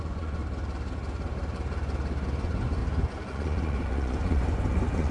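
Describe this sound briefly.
British Rail Class 14 diesel-hydraulic shunter's engine running under load as it hauls a rake of goods wagons.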